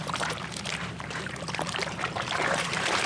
North Sydney Wharf - Water lapping against the wharf
Sludgy sounding water lapping against the wharf on a calm evening - MKH 416, Zoom H4n